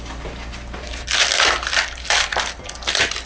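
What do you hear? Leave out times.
Paper food wrapping crinkling and tearing in short bursts as it is handled and unwrapped.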